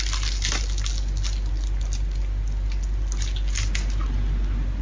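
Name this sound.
fried fish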